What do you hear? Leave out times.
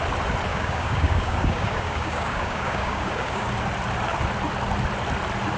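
Shallow creek water running over rocks: a steady rush and babble.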